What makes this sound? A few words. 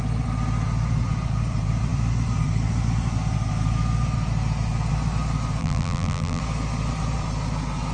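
car engine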